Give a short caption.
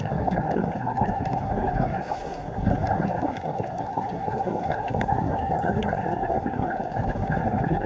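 Muffled underwater noise heard through a camera housing.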